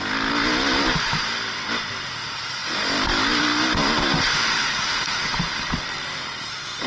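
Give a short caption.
Motocross bike engine heard from an onboard camera, revving up in repeated surges and dropping back off the throttle between them, with scattered knocks as the bike runs over the rough dirt track.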